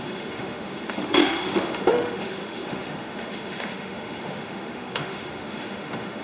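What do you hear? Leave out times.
Wooden spatula stirring chicken and carrot strips in a frying pan, over a steady sizzle.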